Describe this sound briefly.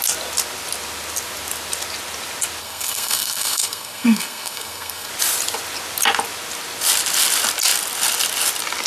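Boiled shrimp being peeled by hand: irregular small cracks and snaps of shell, wet squishes and the crinkle of a plastic bag, with some quiet chewing.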